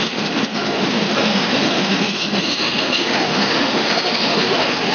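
Freight train of open-top gondola wagons rolling past, steel wheels rattling and clattering on the rails as a steady, dense noise, with a few sharp clicks in the first second.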